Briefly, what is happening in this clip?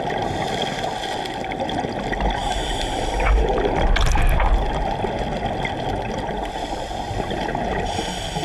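Muffled underwater sound through a GoPro's waterproof housing.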